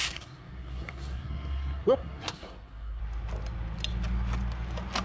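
Machete blade being worked loose from the hard oak board it is stuck in: the wood gives one short creak about one and a half seconds in, followed by a sharp crack, then a few light knocks.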